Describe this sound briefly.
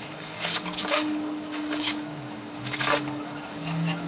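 Hand carving chisel and gouge slicing into wood in short, irregular cuts, each a crisp snick.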